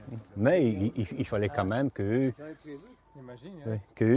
Franz Butryn
An old worker testimony on the old furnaces of the Anderlues coke plant. We asked the workers to come back to this devastated factory, and they gave us their remembrances about the hard work in this place.
Recorded with Patrice Nizet, Geoffrey Ferroni, Nicau Elias, Carlo Di Calogero, Gilles Durvaux, Cedric De Keyser.